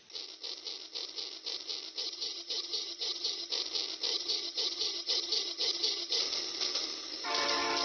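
Rail King toy steam train running with a steady rhythmic chug of about five beats a second. Near the end its whistle sounds, held and with several tones at once.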